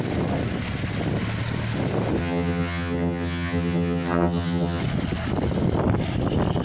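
Nissan Terrano I 4x4 on 40-inch mud tyres, its engine running under load as it drives through deep mud, with the tyres churning the mud.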